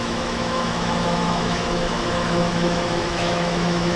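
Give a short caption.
Food-processing line machinery running: a steady hum with several low tones over a whirring hiss.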